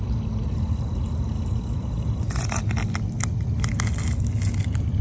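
Steady low rumble underneath. About halfway through comes a run of quick crackles and light splashing at the water's surface as fish bait is dangled at a three-toed amphiuma, lasting about two seconds.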